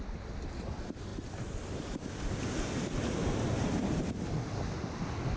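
Wind buffeting the microphone over surf washing against the boulders of a rock jetty, a steady rushing noise heaviest in the low end.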